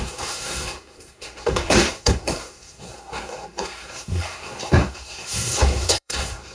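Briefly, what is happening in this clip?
Cardboard box being opened and handled: flaps knocking and scraping, with several sharp thumps.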